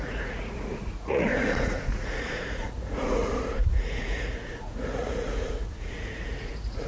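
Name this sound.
breathing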